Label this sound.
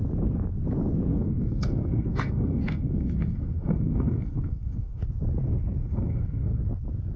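stone knocking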